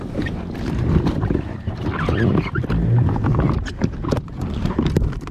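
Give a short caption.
Irregular knocks and slaps of a small, just-landed mahi-mahi flopping against the jet ski as it is handled, over a steady low rumble.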